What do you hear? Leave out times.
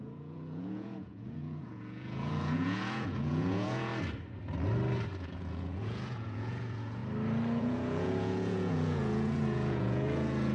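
Mud truck engine revving hard, its pitch climbing and dropping over and over.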